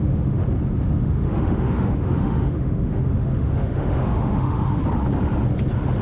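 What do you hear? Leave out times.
Quad bike (ATV) engine running steadily on the move, with strong wind noise on the microphone.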